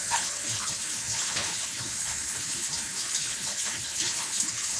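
Bolinhos de chuva (sweet fritters) deep-frying in a pot of hot oil: a steady sizzling hiss.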